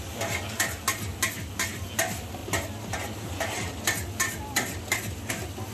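Metal spatula striking and scraping a hot wok in quick, regular strokes, about two or three a second, with frying sizzle underneath, as char kway teow is stir-fried.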